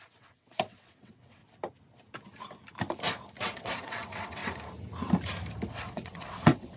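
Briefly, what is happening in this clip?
Clothes iron being slid, lifted and set down on a towel laid over starched denim jeans. Scattered soft knocks and fabric rustling come at irregular moments throughout.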